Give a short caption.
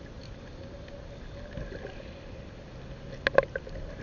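Muffled underwater sound picked up by a camera below the sea surface: a steady hiss and hum of the water, with scattered sharp clicks and taps.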